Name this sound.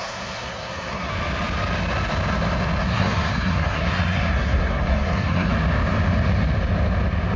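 jet airliner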